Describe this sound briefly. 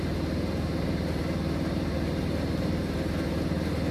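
Steady, loud machinery hum of a water-treatment plant's filter room, droning evenly with no change.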